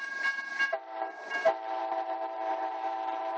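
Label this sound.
train horn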